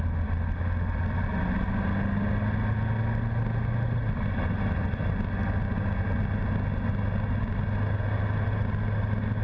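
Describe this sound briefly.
Honda CBR1100XX Blackbird's inline-four engine running at a steady cruise while riding.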